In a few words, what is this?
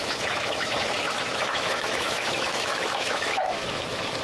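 deep fryer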